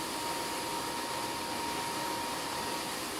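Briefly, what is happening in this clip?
Truck running steadily on the move, heard from inside the cab: a constant drone of engine and tyre noise on wet road, with a thin steady whine above it.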